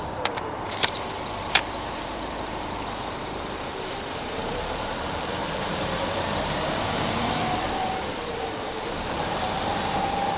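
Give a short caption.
A 1996 Nova Bus RTS-06 transit bus running.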